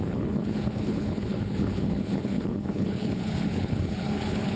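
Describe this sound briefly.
DJI Phantom 2 quadcopter's motors and propellers, heard from its own mounted camera: a loud, steady buzzing hum whose pitch wavers slightly as the motors adjust to hold the hover.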